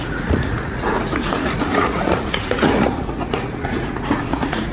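Cardboard product box being opened by hand: flaps lifted and pulled, with irregular rustling, scraping and small clicks of cardboard against cardboard and fingers.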